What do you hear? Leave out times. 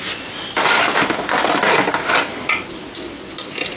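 Hard plastic parts of a model airliner and a clear plastic packaging tray being handled: irregular clicks and knocks with bouts of plastic crinkling, as the fuselage is lifted out and the wings are fitted.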